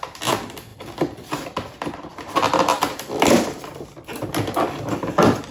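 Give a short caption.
Cardboard advent calendar being handled as one of its doors is worked open: rustling and scraping, with several sharp clicks and taps.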